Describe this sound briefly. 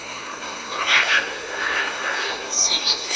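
Wild birds calling over a steady outdoor background.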